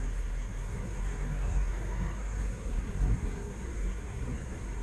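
Steady noise inside a parked car: a deep, fluctuating rumble under an even hiss.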